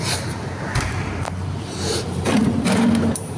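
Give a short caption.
Irregular taps, scrapes and rustles of kittens scrambling over plastic chairs, mixed with handling of the phone camera.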